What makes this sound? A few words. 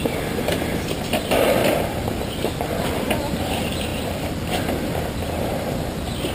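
ambience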